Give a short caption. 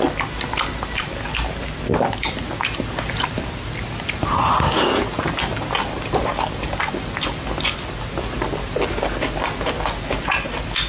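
Close-miked eating sounds of a person chewing braised pork belly and lettuce: an irregular run of sharp mouth clicks and smacks, with a few louder ones spread through.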